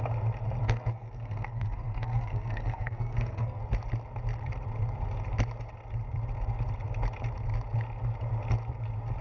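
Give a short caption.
Bicycle riding noise picked up by a handlebar-mounted GoPro Hero 4: a steady low rumble from the tyres and road vibration, with frequent small clicks and rattles from the camera mount shaking on the concrete path.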